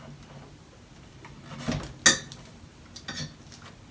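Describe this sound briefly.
Clamp-on monitor mount arm being adjusted by hand: irregular clicks and knocks from its joints and fittings.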